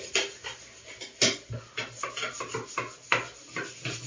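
A sponge scrubbing a bathroom washbasin and its tap in quick, uneven strokes, with a few sharper scrapes standing out.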